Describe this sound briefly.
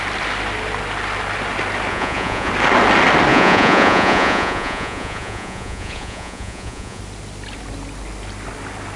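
Small waves washing up on a sandy beach over a steady hiss of surf.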